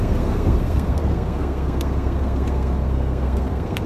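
Steady low rumble of a tractor-trailer's diesel engine and tyre noise on a wet road, heard inside the cab, with a few faint ticks.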